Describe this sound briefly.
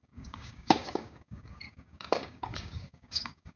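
Tennis rally on a hard court.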